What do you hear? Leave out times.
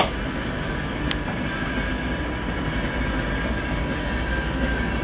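Steady low rumble and hum of a motor vessel underway, heard on its bridge.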